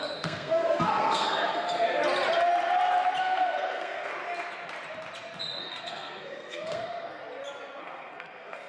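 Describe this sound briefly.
Basketball game in a gym: a ball bouncing on the hardwood court among indistinct shouts and calls from players and spectators, echoing in the hall.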